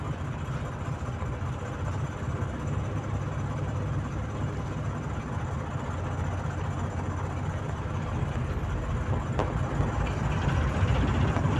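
Volzhanin-5270 city bus engine running steadily at low revs, heard from inside the passenger cabin, getting somewhat louder over the last few seconds.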